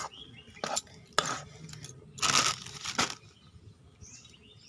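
Steel spatula scraping and knocking against a steel kadai as a thick mix of pork curry and rice flour is stirred. There are a few short scrapes, then a louder, longer rasping scrape about two and a half seconds in.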